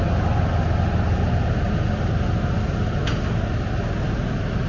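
Engine of directional-drilling equipment running steadily with a low rumble, with a faint single click about three seconds in.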